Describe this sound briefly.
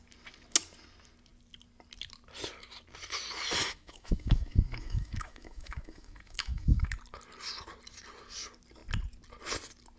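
Close-up mouth sounds of rotisserie chicken being chewed: wet chewing, lip smacks and fingers being licked and sucked clean, in irregular clicks and smacks. A few dull low thuds come along the way.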